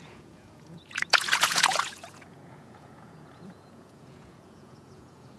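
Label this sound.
fish splash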